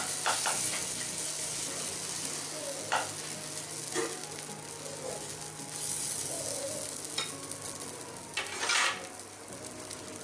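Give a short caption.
Semolina-and-yogurt vegetable batter sizzling in a hot greased nonstick frying pan.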